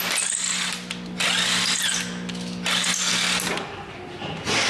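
Cordless drill run in several short bursts against the sheet metal of a car's rear wheel well, its pitch rising and falling as the bit bites.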